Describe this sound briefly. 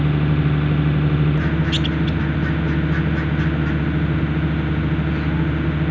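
A steady mechanical hum from a running motor, its pitch shifting slightly a few times.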